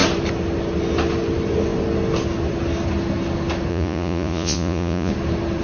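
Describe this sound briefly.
Hemodialysis machine humming with a steady low tone.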